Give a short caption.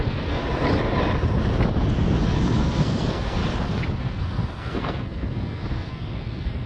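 Wind rushing over an action camera's microphone on a moving snowboard run, mixed with the snowboard scraping over packed snow.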